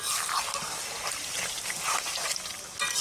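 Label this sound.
stirring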